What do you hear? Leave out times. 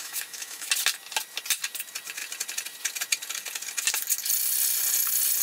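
Hand filing on walnut, heard as scraping strokes in stretches, mixed with frequent sharp clicks and knocks of wooden stool parts being handled and pushed together.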